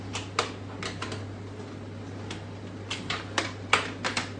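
Irregular light clicks and taps, about a dozen, bunched toward the end, over a steady low hum.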